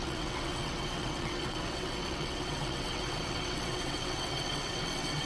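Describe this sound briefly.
PF A 2900 jumbo roll paper slitting rewinder running steadily, with a hum and several high steady whine tones over a hiss of machine noise.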